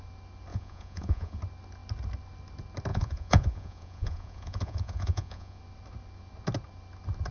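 Typing on a computer keyboard: irregular key clicks as shell commands are entered, with one louder key press about three and a half seconds in, over a low steady hum.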